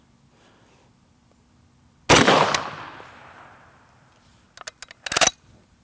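A single shot from an M1 carbine firing .30 Carbine 110-grain military ball, a sharp crack a little over two seconds in with its echo dying away over about a second. A few short clicks and a brief knock follow near the end.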